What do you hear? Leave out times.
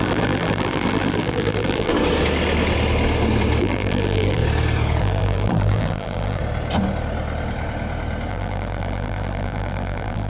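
Bobcat T590 compact track loader's diesel engine running steadily, with a few sharp knocks and clunks.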